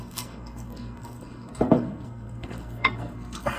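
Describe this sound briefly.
Close-miked chewing and wet mouth sounds of someone eating rice with Bicol Express and fried spring rolls (lumpiang shanghai), with small clicks throughout and a few louder bites. A steady low hum lies underneath.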